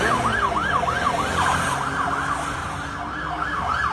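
Police squad car siren on the yelp setting: a fast rising-and-falling wail, about three sweeps a second, dipping a little past the middle and growing louder again near the end, with traffic noise underneath.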